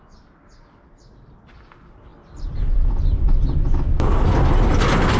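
Birds chirping faintly over a quiet rural background. About two and a half seconds in, a loud steady low rumble of a camper van on the move takes over, heard from inside the cab, with a rushing hiss over it for about a second near the end.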